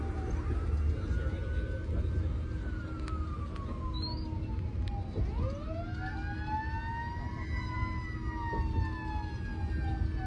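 Fire engine's wail siren heard from inside the cab, its pitch rising and falling slowly over several seconds: a rise near the start, a fall to its lowest about halfway, then a quick climb and a long slow fall. A steady low rumble from the engine and road runs underneath.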